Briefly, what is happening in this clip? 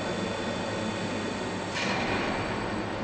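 The plant's rail-mounted transport waggon and its handling gear running steadily.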